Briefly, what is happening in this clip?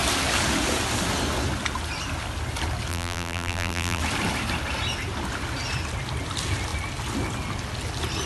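Outdoor ambience with birds calling in short, repeated notes over a steady low rumble and hiss.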